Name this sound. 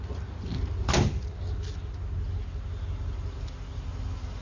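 tailgate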